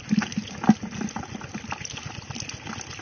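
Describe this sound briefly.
Hands groping in shallow muddy water, making irregular wet splashes and squelches over a steady trickle of running water.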